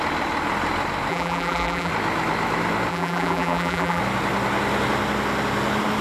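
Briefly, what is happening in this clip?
Diesel engines of loaded semi-trucks pulling slowly away, the engine note rising as they accelerate. The sound breaks off and changes abruptly a few times.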